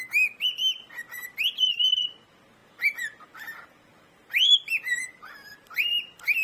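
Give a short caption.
Cockatiel singing.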